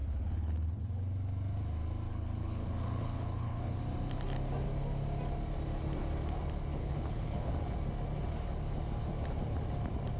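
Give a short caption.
Polaris RZR 900 Trail side-by-side's twin-cylinder engine running as it drives along a rough dirt trail, a steady low drone heard from inside the open cab.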